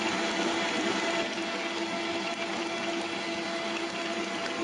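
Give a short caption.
Stand mixer's motor running at high speed, a steady whine, as its hook kneads 100%-hydration pizza dough that is nearly developed in a steel bowl.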